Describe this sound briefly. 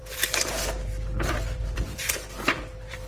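Paper rustling in short, irregular bursts as the pages of an instruction booklet are leafed through.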